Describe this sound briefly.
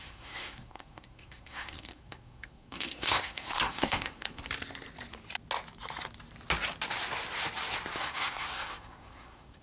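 Chocolate bar packaging being handled and unwrapped.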